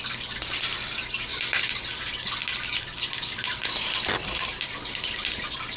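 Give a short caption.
Burning fire-starter patty crackling and sputtering: irregular small pops over a steady hiss.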